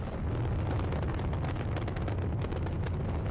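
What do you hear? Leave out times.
Space Shuttle lifting off.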